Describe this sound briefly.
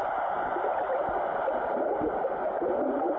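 Steady, muffled water noise with a churning, gurgling texture, as picked up by a camera underwater.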